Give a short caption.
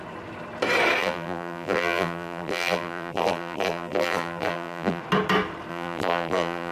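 A metal spoon scraping chopped okra off a plastic cutting board into a pot.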